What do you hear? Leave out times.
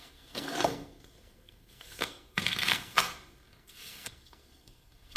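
Plastering trowel scooping up wet plaster and working it onto a door reveal: a series of short scrapes with a few sharp clinks.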